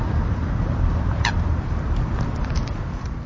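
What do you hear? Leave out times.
Waterfowl calling.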